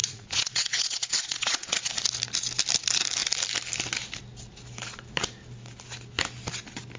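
Rookie Anthology hockey cards being handled: card stock sliding and flicking against card in quick rustles and clicks, busiest in the first half and sparser later, over a steady low hum. A spoken word comes right at the end.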